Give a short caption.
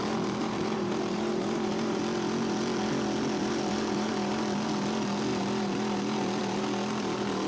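Engines of two mud trucks at full throttle in a tug of war, a Ford Explorer with a stock 5.0 V8 and a Chevy mega truck, wheels spinning in the mud.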